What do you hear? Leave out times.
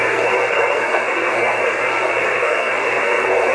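Steady receiver hiss from an Elecraft K3 transceiver's speaker, tuned to the 6-metre band in upper sideband, with no station coming through. The hiss is cut off sharply above about 3 kHz by the receiver's filter.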